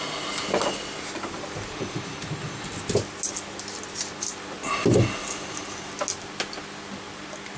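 Scattered small clicks and taps from handling a milk frother's circuit board and soldering tools, with one louder knock about five seconds in.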